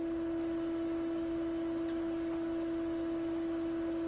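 A steady, unchanging pure tone with a fainter tone an octave above it, over a faint hiss.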